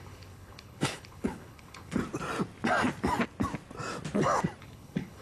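A man coughing into his fist: a fit of short, repeated coughs that starts about a second in and goes on for about four seconds.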